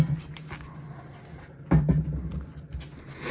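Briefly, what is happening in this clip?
Scattered small clicks and taps of steel tweezers working on a watch movement and picking up a loose movement plate.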